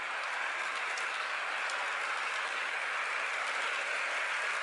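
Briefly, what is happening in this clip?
HO-scale model freight cars rolling on sectional plastic-roadbed track: a steady rattling rush of small metal wheels on rail that grows louder as the cars come closer.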